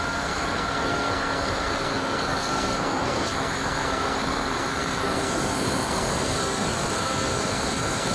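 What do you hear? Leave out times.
Brushless electric motor (NTM Prop Drive 35-30A, 1400kv) spinning a 9x6 propeller on a Bixler 2 RC plane in flight, heard from the onboard camera: a steady high whine over a rushing hiss, its pitch dipping slightly a few times.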